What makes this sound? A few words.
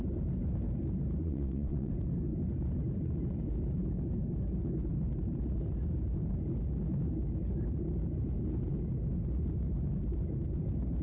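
jet engine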